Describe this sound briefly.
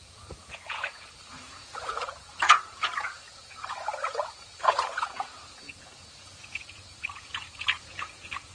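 Water splashing and sloshing in short, irregular bursts as hands grope about inside bamboo polo fish traps standing in shallow pond water.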